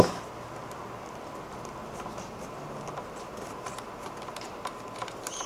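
A sharp click as a multi-pin handpiece connector is pushed into the soldering station's front socket, followed by faint small ticks and scrapes as its threaded locking collar is turned by hand.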